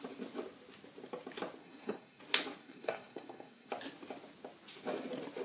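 Small handling noises of hands working electrical wires and a push-button switch: scattered faint clicks and scratches, with one sharper click about two and a half seconds in.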